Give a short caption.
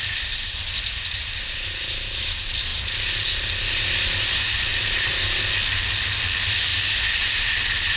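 Motorcycle being ridden, a steady rush of wind and engine noise picked up by an onboard camera.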